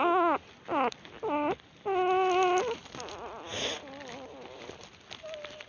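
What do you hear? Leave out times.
Newborn puppies whining and crying in a string of short, high cries that bend up and down.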